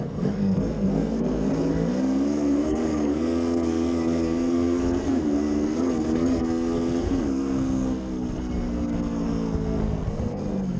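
Sprint car engine heard from inside the caged cockpit, running at high revs on a dirt track, its pitch dipping briefly twice in the middle, then falling steadily over the last few seconds as the car slows.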